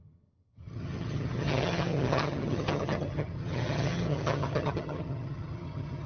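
A motor-vehicle engine running loudly from about a second in, revved twice so that its pitch rises and falls.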